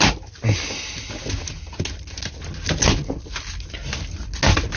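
Black plastic parcel wrapping and packing tape being cut with a knife and torn open, crinkling throughout, with three sharp loud rips: about a quarter second in, about three seconds in and near the end.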